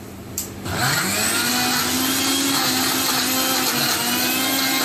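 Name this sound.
blender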